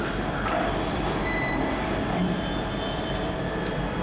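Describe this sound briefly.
Steady mechanical background noise with a low hum, and a few light clicks and knocks.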